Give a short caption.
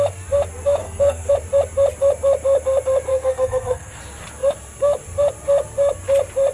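Cupped-hand call blown by a person to imitate the white-eared brown dove.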